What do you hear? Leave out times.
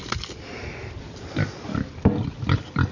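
Feeder pigs grunting, many short grunts in quick succession.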